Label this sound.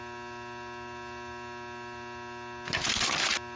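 mains hum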